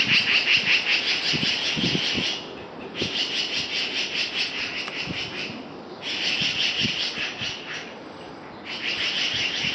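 Birds mobbing a cat with harsh, rapid chattering alarm calls, in four bouts of two to three seconds each with short pauses between: scolding a predator near their nest.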